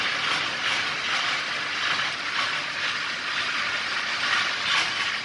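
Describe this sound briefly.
Tape plant line running: a loud, steady mechanical noise from its rollers and drives.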